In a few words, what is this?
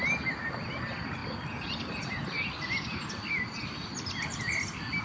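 bird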